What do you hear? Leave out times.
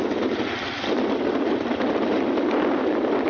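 Steady rush of wind on the microphone from a moving motorcycle.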